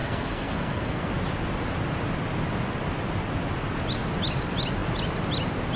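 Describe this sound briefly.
Waterfall's steady rush of falling water.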